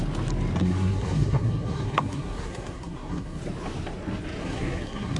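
Engine and road noise of a moving vehicle heard from inside its cab, a steady low rumble with a few faint clicks and rattles.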